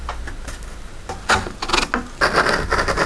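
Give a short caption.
Hands working green felt onto metal game parts: scratchy rubbing and scraping of felt against metal, with scattered taps and clicks of handling.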